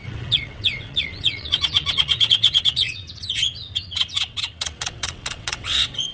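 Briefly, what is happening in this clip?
Javan myna (jalak kebo) calling and singing: runs of sharp, rapid clicks and rattles mixed with chattering, bending whistled trills, in bouts separated by short pauses.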